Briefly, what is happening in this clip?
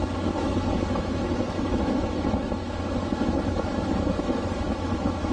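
Steady wind rush over the microphone and the motorcycle's engine running at cruising speed as the bike rides along the road.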